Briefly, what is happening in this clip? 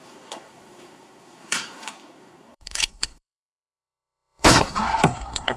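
Impacts from a staged fight.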